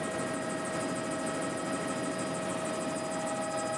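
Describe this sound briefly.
Helicopter engine and rotors heard from inside the cabin during lift-off and low flight: a loud, constant drone with several steady whining tones over it.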